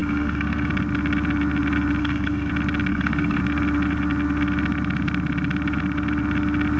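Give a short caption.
Vintage Vespa scooter's small two-stroke engine running at a steady cruising speed, heard from a camera mounted on the scooter, with wind rushing over the microphone.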